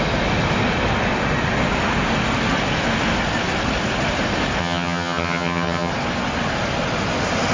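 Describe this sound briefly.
Loaded freight cars (tank cars and covered hoppers) rolling past over a level crossing, a steady rumble of wheels on rail.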